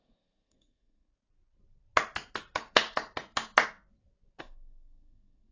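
One person clapping his hands, about eight quick claps at roughly five a second, starting about two seconds in. One softer sharp tap follows about a second later.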